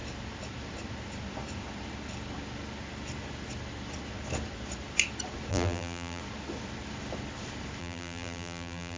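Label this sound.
fabric rustling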